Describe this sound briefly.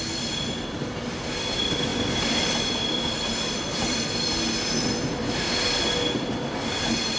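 Virgin Trains Class 390 Pendolino electric train moving slowly through the station, its wheels running with a steady high-pitched squeal that swells and fades over a continuous rumble.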